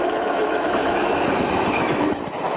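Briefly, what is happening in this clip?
An approaching train's locomotive sounds a long, steady multi-tone horn.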